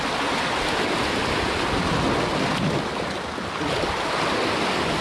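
Steady surf washing against the rocks, with wind buffeting the microphone.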